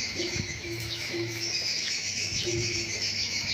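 Insects chirring steadily in a high, continuous chorus, with a low hum that comes and goes beneath it. A couple of brief soft sounds from the man eating noodles stand out, about half a second and nearly three seconds in.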